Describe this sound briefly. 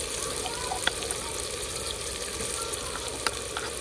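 Onions, tomatoes and freshly pounded ginger and garlic sizzling steadily in hot oil in a cooking pot, with a few sharp ticks.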